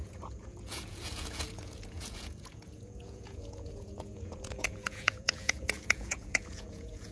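A dog and puppies eating rice from a ceramic plate: wet chewing and lapping, with a run of sharp clicks from about four and a half to six and a half seconds in.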